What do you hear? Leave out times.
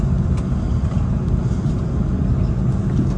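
Cabin noise of an Airbus A330-200 taxiing, heard from a seat over the wing: a steady low rumble and hum from the engines at idle.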